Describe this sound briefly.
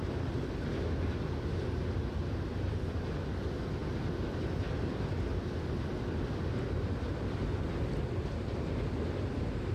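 Steady low rumble of a ferry under way, mixed with wind blowing on the microphone.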